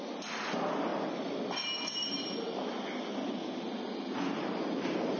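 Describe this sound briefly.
Steady mechanical workshop noise.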